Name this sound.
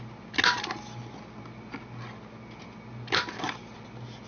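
paper punch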